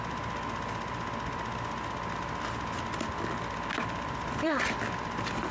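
A couple of sharp clicks from a toy's packaging being handled and opened, the louder one a little past three and a half seconds in, over a faint steady hiss and a thin high whine.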